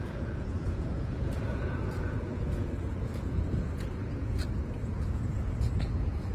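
Open-air parking-lot ambience: a steady low rumble of wind on the phone microphone and distant traffic, with a few faint ticks.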